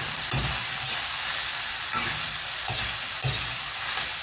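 Oyster mushrooms and sliced finger chilies sizzling steadily in a wok while a metal spatula stirs them, knocking and scraping against the pan several times.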